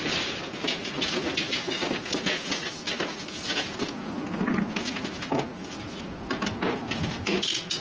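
A ratchet strap being handled and fastened: irregular light clicks and rattles of its metal ratchet and hooks, with a few sharper clicks in the second half.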